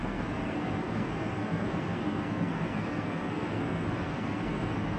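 Glass screen-printing machine and roller conveyor line running: a steady mechanical hum with a broad hiss over it.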